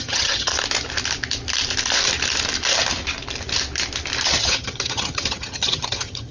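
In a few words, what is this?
card pack wrapper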